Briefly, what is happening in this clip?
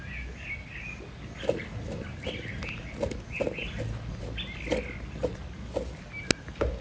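Small songbirds chirping and twittering repeatedly.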